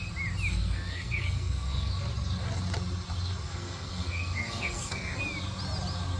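Small birds chirping in two bunches of quick, swooping calls, over a low rumble that grows louder about half a second in.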